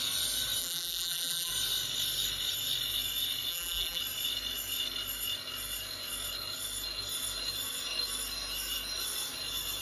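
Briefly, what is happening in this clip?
Steel blade blank pressed against a motor-driven grinding wheel: a continuous high-pitched grinding squeal of metal on abrasive.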